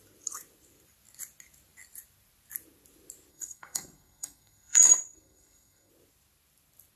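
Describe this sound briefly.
Thick glossy slime squishing and popping with small sticky clicks as it is worked out of small glass cups by hand.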